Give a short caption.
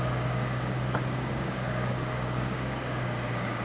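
Honeybee colony humming steadily as a comb frame crowded with bees is drawn out of the hive, with a few light clicks and knocks from the wooden frame.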